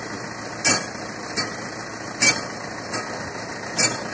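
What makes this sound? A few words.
crossing bell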